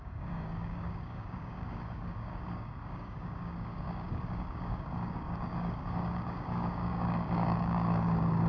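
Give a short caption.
Toro Power Clear 518 ZR single-stage snow blower's four-stroke engine running steadily under load while it throws deep snow.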